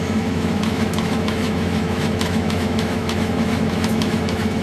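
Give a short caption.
The small air pump of an Anycubic Photon M3 Max resin auto-feed unit hums steadily at 100% feed speed, blowing air into the resin bottle. A few light plastic clicks come from the bottle cap as it is pressed and seated.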